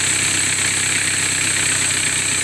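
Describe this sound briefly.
Small diesel engine of a Cat 305 mini excavator running steadily while its hand fuel priming pump is worked. The engine sounds like it is sucking air into its fuel system, the suspected cause of its stumbling.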